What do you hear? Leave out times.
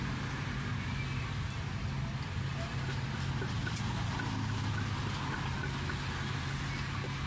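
Steady low hum of a running vehicle engine and street traffic, with the dull knocks of a wooden pestle pounding papaya salad in a clay mortar.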